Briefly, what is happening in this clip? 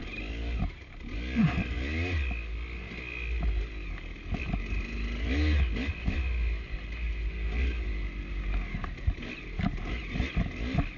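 KTM 300 two-stroke dirt bike engine being ridden hard, its revs rising and falling over and over as the throttle is worked, with sharp knocks from the bike hitting the rough ground a few times.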